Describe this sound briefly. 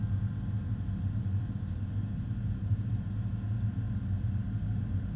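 Airbus A350's Rolls-Royce Trent XWB turbofan engines and airflow in the climb after takeoff, heard from inside the cabin as a loud, steady low rumble.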